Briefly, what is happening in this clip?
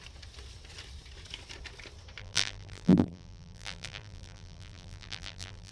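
Hands working on a metal dryer vent duct among attic insulation: scattered clicks, rustles and light knocks.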